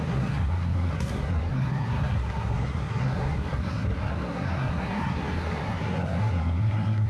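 Hot-air balloon propane burners firing, a steady low roar that swells and eases over a crowd's murmur.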